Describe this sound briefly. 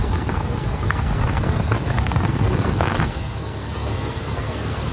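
De Havilland Tiger Moth's four-cylinder Gipsy Major engine running steadily in flight, heard from the open cockpit with wind rushing over the microphone.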